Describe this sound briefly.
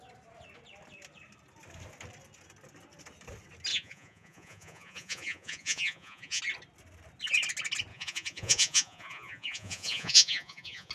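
Caged budgerigars chirping and chattering in quick, high bursts.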